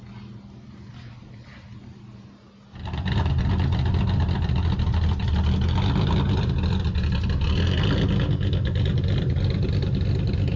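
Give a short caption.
Classic Ford Mustang's engine.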